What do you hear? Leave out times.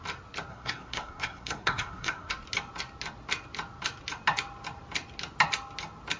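Harbor Freight 20-ton hydraulic shop press being pumped by its hand lever while it presses a bearing out of a jackshaft.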